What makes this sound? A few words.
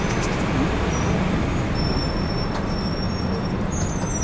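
traffic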